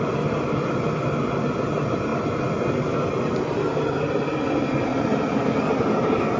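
Burner of a homebuilt LPG-fired melting furnace running steadily, a constant even rumble and hiss.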